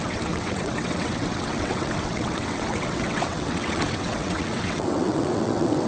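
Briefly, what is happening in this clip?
River water rushing over a shallow riffle.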